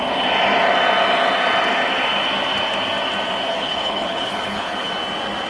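Model trains rolling past on the layout's track: a steady whir of wheels and motors with a thin constant high whine. It swells about half a second in, then eases off slightly.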